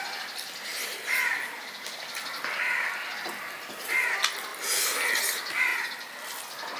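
A crow cawing about six times at uneven intervals, with a few light clicks of a hand mixing rice on a steel plate.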